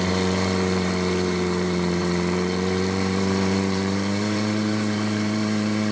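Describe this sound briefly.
Portable fire pump's petrol engine running at high revs under load, driving water through the hoses to the spray nozzles. A loud hiss comes first.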